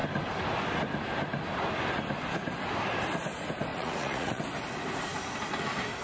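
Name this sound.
passenger train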